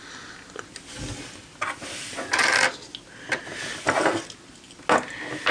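Small plastic toy tires being handled and set down on a wooden tabletop: rubbing and scraping, with a few sharp clicks as pieces touch down, two of them near the end.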